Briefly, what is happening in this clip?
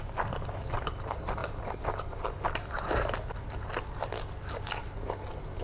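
Close-miked eating: biting and chewing spicy whole chicken curry with rice, a string of short crunchy clicks and chewing sounds.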